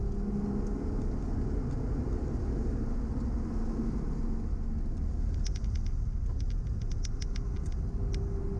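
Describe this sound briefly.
Porsche engine heard from inside the cabin at track pace, its revs rising and falling through the corners over a steady low road and wind rumble.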